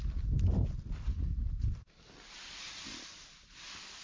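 Wind rumbling on the microphone for about two seconds, then cut off abruptly. A soft crisp rustle follows as a hand digs into a windrow of dry second-crop hay.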